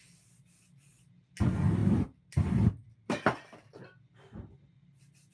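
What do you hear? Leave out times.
Aerosol spray-paint cans hissing in short bursts.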